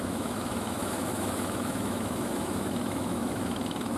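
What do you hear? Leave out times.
Wooden fishing boats' engines running steadily under a rush of surf and wind on the microphone.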